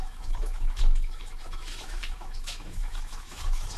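Pages and cover of a hardcover photo book being turned by hand: paper rustling with a few short crisp flicks and taps, over a steady low rumble.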